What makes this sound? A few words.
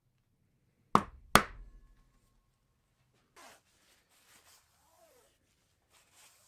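mallet strike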